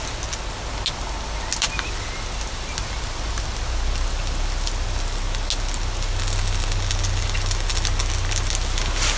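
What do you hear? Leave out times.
Scattered metallic clinks and knocks of a cast-iron Dutch oven and its hanging chain being handled, with wood knocking as kindling is set on the lid.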